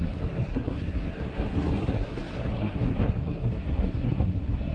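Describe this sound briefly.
Yamaha XMAX 300 scooter riding along: steady engine and road rumble with a faint steady whine, and wind buffeting the microphone.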